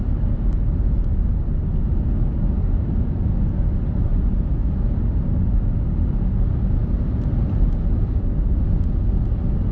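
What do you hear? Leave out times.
Car driving at steady speed on a highway: a steady low rumble of engine and tyre road noise heard from inside the car, with a few faint ticks.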